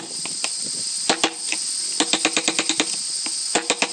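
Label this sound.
mallet and chisel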